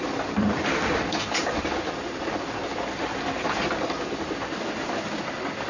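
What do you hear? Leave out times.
Boiled eggs tumbling from a plastic colander into a large pot of boiling water.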